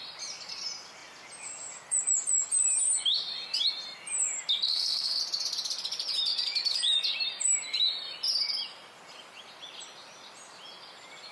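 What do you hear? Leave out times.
Birds chirping and singing in clusters of quick calls over a steady hiss.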